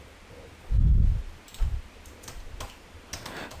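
A low thump about a second in, then a computer keyboard being typed on: a quick run of separate key clicks through the second half.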